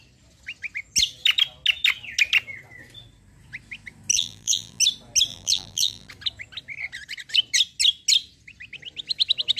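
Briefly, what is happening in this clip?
Caged kecial kombo songbird singing in full voice: bursts of sharp, high chip notes and fast trilled rattles repeated throughout, with brief pauses between phrases.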